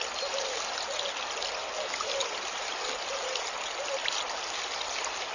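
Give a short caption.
Shallow forest stream rushing over stones, a steady, even rush of water.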